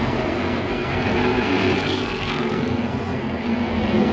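Engines of a pack of spec late model stock cars running together as they go around the oval: a steady, loud drone that swells about two seconds in.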